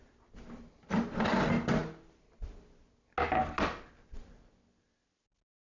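A few knocks and thunks, with some clatter, as a wooden cutting board and kitchen items are handled and set down on a countertop.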